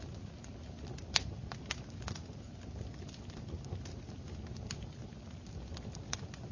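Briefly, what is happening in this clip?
A fire crackling.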